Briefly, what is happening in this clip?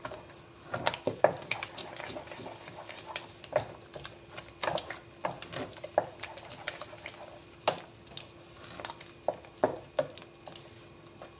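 Wooden spoon stirring a thick béchamel sauce in a stainless steel saucepan: irregular knocks and scrapes of the spoon against the pan, over a faint steady hum.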